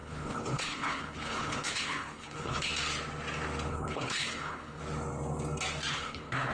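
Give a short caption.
Metal ladle and turner clanking and scraping against a large steel wok in repeated, irregular knocks as crispy fried chicken is tossed in garlic butter, over a steady low hum.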